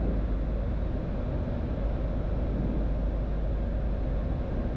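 Steady flight-deck noise of a Boeing 737-800 in flight: a continuous, even rush of airflow and engine sound, heaviest in the low range.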